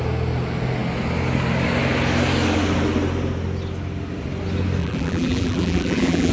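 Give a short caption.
Urban street traffic.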